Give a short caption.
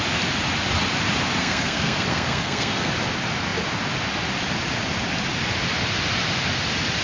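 Ocean surf breaking and washing up a sandy beach, a steady even rush of noise.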